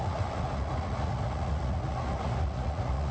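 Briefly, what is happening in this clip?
Kawasaki Ninja 1000SX ridden at a steady cruising speed: its inline-four engine drones under a steady rush of wind on the camera microphone, with no revving or gear changes.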